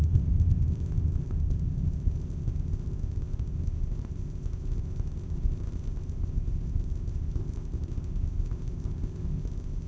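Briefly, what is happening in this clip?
Honda ADV160 scooter under way at a steady pace: a steady low rumble of its single-cylinder engine, tyres and passing air.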